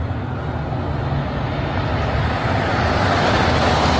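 2024 Ford F350 Super Duty pickup driving toward the listener, its engine and tyre noise growing steadily louder as it approaches.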